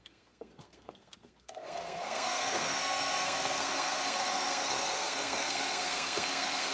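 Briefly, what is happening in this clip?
Handheld hair dryer running steadily with a motor whine.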